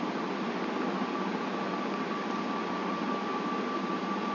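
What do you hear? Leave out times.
Steady background hiss of room noise with a faint, steady high whine running through it.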